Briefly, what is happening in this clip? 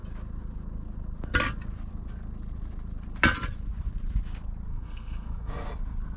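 Hollow concrete blocks and stones being handled and set in place.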